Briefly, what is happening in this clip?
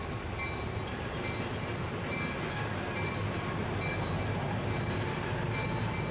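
EMD SW1200 switcher locomotive approaching and passing close, its V12 diesel running with a low rumble that grows louder.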